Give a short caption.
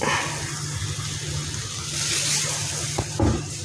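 Oil sizzling faintly in an emptied non-stick frying pan on a low gas flame.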